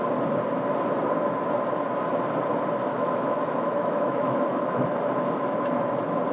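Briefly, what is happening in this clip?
Steady road and tyre noise inside the cabin of a 2024 Toyota RAV4 cruising at freeway speed: a constant drone with a faint steady hum running through it.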